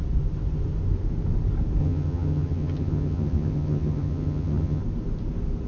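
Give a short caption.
Car cabin noise at low speed: a steady low rumble of engine and tyres on the road.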